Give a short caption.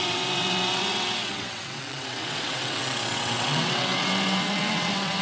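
Chainsaw cutting into a standing log as it is carved into a sculpture. The engine revs up and falls back again and again as the carver works the blade in and out of the wood.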